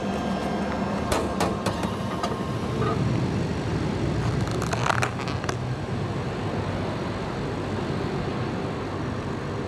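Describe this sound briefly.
A hot-meal vending machine runs with a steady whirring noise while it heats a meal.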